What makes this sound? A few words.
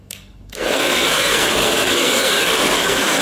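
hair dryer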